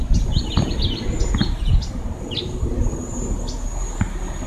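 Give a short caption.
Small birds chirping.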